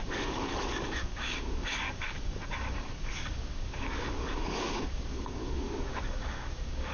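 Felt tip of a Sharpie marker rubbing across paper while coloring in an area, faint and scratchy, in repeated strokes with short pauses between them.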